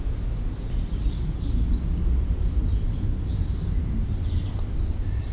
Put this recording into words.
recorded june 1, 2008 - project: "hasenbrot - a private sound diary"